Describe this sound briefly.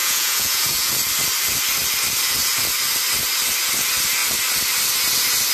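DeWalt angle grinder with an 80-grit sanding pad running under load, grinding gel coat and paint off a fiberglass panel: a steady high whine with rough scouring of the pad on the glass.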